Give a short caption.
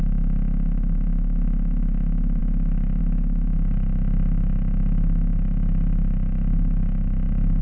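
Enduro dirt bike engines running at low revs.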